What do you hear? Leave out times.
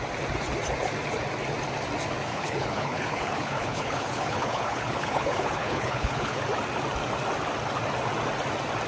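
Creek water flowing and splashing steadily over rock in a sandstone canyon, with a few faint low thumps.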